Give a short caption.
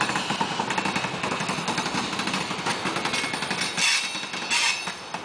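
Freight cars of a long CSX train rolling past: a steady clatter of wheels over the rail joints, with several brief high-pitched metallic squeals.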